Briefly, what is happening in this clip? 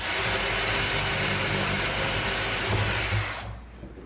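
DeWalt cordless drill running at speed as its bit bores through a cabinet door, guided by a hardware-drilling jig. Two drilling runs.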